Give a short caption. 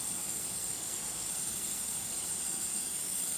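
Airport apron noise: a steady, loud high-pitched whine from a parked jet freighter and ground-handling machinery.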